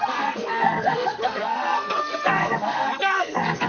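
A man imitating frogs with his voice: a continuous run of short, arching croaking calls, several a second.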